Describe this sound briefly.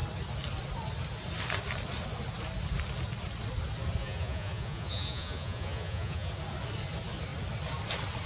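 Dense insect chorus: a steady, high-pitched buzzing drone that never lets up, with a few faint clicks over it.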